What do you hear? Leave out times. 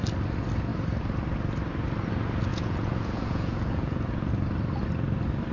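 Engine of a passing motorized bangka (outrigger boat) running steadily, a low drone that holds level.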